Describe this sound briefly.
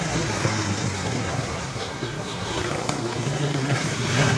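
Motorcycle engine running while riding, its pitch rising and falling several times with the throttle, over steady wind and road noise.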